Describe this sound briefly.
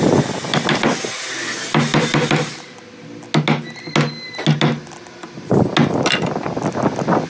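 Hand tools working wood.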